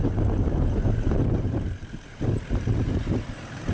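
Toyota Land Cruiser pickup's engine running with a steady low rumble, dipping in level twice.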